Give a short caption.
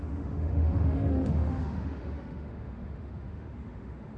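Road traffic on a multi-lane city street: a steady rumble of cars driving past.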